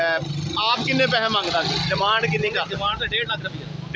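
Men's voices talking at a busy roadside, over a motor vehicle's engine hum that runs close by for about three seconds and drops away near the end.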